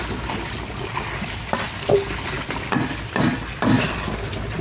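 Cleaver chopping an eel into pieces on a chopping board: about seven sharp chops at an uneven pace.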